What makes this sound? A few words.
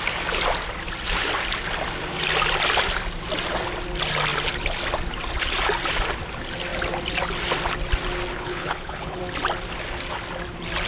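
water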